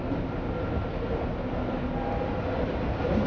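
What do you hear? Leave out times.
Inside a Berlin U-Bahn F87 subway car running along the track: a steady rumble of wheels and running gear with occasional faint clicks.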